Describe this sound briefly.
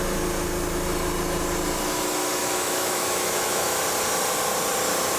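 Water-cooled lapidary wheels cutting and grinding hand-held stone: a steady, loud grinding hiss over the motor's hum.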